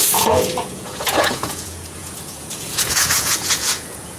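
Scattered rattles and scrapes of freshly roasted coffee beans being handled at a hand-cranked drum roaster, loudest in the first second and again about three seconds in, then dying away.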